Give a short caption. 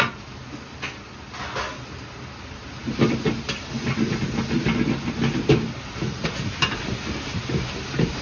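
Wok stir-frying over a gas burner.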